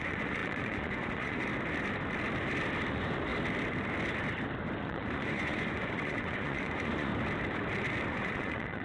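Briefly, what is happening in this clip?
Wind noise from the airstream rushing over the microphone of a small camera towed behind a slope-soaring glider in flight: a loud, steady rush with a high whistle that comes and goes.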